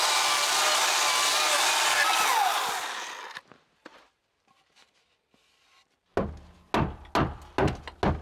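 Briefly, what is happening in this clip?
Wooden boards knocked and rubbed as they are handled and fitted.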